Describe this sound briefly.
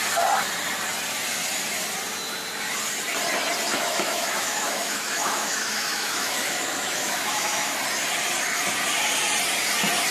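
Numatic Henry canister vacuum cleaner running steadily, drawing air through its hose and wand as the nozzle is worked along a windowsill.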